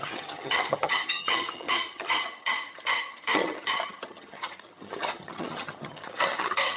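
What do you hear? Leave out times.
A metal hand tool chipping and prying at tarred roofing and metal flashing.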